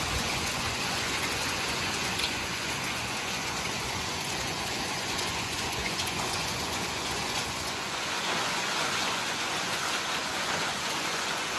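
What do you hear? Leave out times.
Small hail and heavy rain falling on wet brick paving and a rendered balustrade: a dense, steady hiss of impacts with a few sharper ticks.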